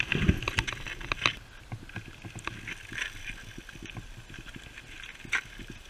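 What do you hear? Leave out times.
Mountain bikes rolling down a loose, rocky trail: tyres crunching over gravel and stones.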